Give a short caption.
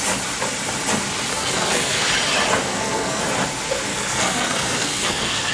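BR Standard Class 4MT 2-6-0 steam locomotive No. 76079 rolling slowly past, with steam hissing and scattered clanks from the running gear and wheels on the track.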